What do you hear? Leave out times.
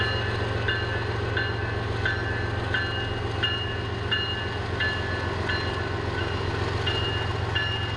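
BNSF diesel freight locomotives pulling away slowly from a stop and passing close by, their engines working under load in a loud, steady deep drone.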